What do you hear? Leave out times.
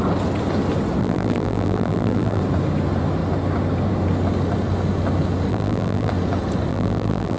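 Steady low hum and rumble of a distant running engine, even throughout, with a few faint ticks over it.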